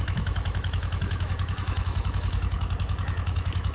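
An engine idling with a low, fast, even putter that keeps the same speed.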